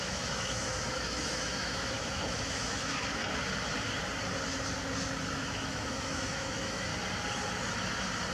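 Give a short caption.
Diesel engines of excavators (a Kobelco SK200 and a Takeuchi TB105C mini excavator) running steadily while they work, with a few short sharp knocks.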